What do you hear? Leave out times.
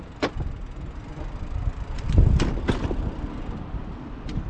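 Bicycle riding noise.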